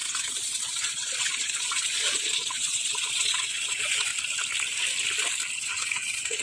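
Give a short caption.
Water running steadily through a narrow gap in a mud bank and pouring into a woven basket fish trap, a continuous splashing trickle.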